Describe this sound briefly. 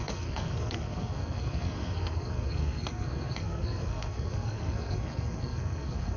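Outdoor ambience of insects chirring in the grass, a thin pulsing high tone, over a steady low rumble.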